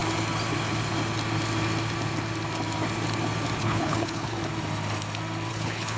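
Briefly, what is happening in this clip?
Tracked hydraulic excavator running steadily under load while it tears apart a wooden barn, with wood cracking and splintering throughout and one louder crack late on.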